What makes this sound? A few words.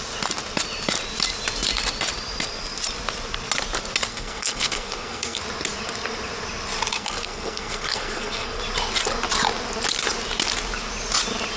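insect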